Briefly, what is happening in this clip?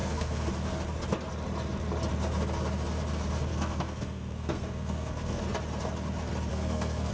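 John Deere 4020's six-cylinder diesel engine running steadily.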